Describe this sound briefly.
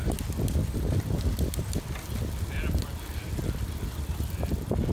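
Wind rumbling on the microphone during a bicycle ride, with a few light clicks and ticks scattered through it.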